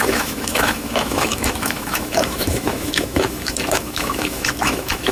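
Several people chewing raw seafood, with faint, irregular crunches and wet clicks of the mouth.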